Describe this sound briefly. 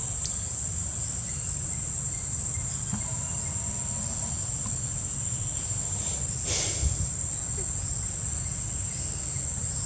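A steady, high-pitched insect drone over a low, even rumble.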